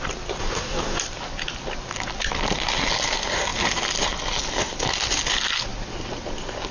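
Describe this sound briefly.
Close-miked chewing and biting of spicy stir-fried squid and pork belly, with many sharp wet mouth clicks.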